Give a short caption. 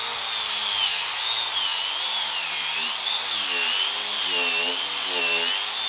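Handheld power sander with a sanding disc whining as it sands wooden deck boards, its pitch wavering as the load changes.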